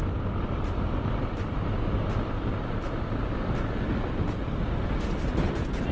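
Motorcycle being ridden at a steady pace, its engine running under a constant rush of wind on the microphone.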